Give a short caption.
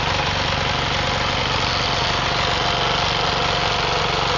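Yanmar TC14 walking tractor's single-cylinder diesel engine running steadily as the tractor works the soil.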